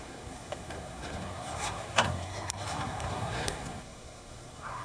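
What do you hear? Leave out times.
A rooster crowing.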